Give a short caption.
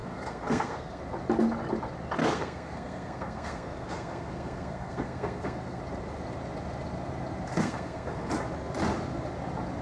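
Diesel locomotive's engine running steadily as it creeps along at low speed.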